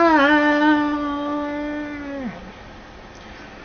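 A man's voice singing one long held note into a microphone, with a small dip in pitch early on. The note falls away in pitch and stops about two and a half seconds in.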